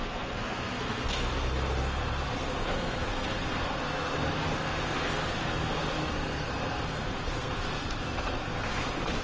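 Cabin noise of a double-decker bus on the move: a steady low engine and road rumble. About a second in there is a sharp knock as the low drone swells for a second or so, and a second knock follows about two and a half seconds in.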